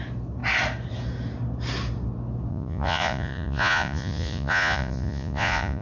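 A man gasping sharply through an open mouth, about six quick breaths in a row just under a second apart, as he pants against the burn of hot pepper sauce on his lips and mouth.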